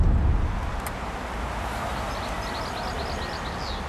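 Low road rumble from a car, fading out over the first second. It gives way to a faint steady outdoor background, in which a bird chirps a quick run of about ten short high notes around the middle.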